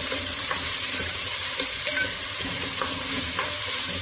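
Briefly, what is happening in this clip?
Sliced onions sizzling in hot oil as they are browned, stirred with a wooden spoon that scrapes and knocks against the metal pot now and then.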